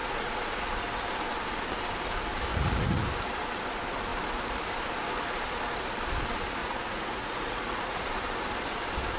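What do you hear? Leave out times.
Steady background hiss from an open microphone, with a few faint low thumps.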